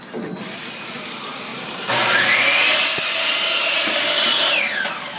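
DeWalt compound miter saw motor spinning up about one and a half seconds in, its blade cutting through a wooden board, then winding down with a falling whine near the end.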